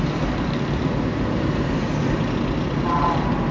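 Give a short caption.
Steady road noise of a car driving, a low tyre and engine rumble with surrounding traffic.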